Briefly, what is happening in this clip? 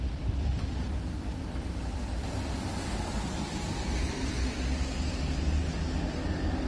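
Road traffic on wet tarmac: car tyres hissing on the rain-soaked road over a steady low rumble.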